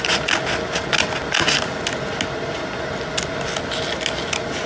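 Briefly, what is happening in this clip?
Small scissors snipping through paper-backed fabric in quick runs of short snips.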